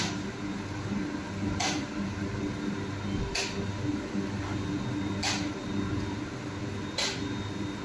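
Steady low hum of a fan or machinery, with a short sharp tick repeating about every second and three-quarters, six times.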